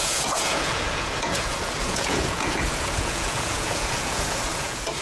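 Chopped root vegetables (carrot, burdock) sizzling in a metal pot as they are stir-fried and stirred, with a few short clicks of the utensil against the pot. The sizzle is loudest in the first second and fades out near the end.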